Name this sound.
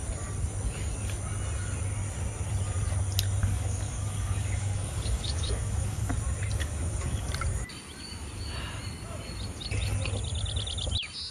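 cow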